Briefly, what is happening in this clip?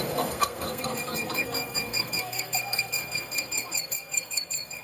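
Metal lathe turning a steel truck axle hub, the tool cutting into the spinning bore and face.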